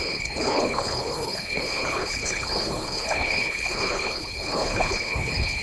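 Kayak paddle strokes swishing through calm water in a rhythm of about once a second. Over them, insects trill steadily at a high pitch, with a faster pulsing chirp above.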